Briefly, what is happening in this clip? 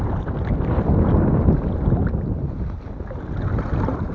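Shallow water sloshing and churning as a long-handled sieve scoop is pushed into the bottom and worked about to dig out a target, with wind noise on the microphone.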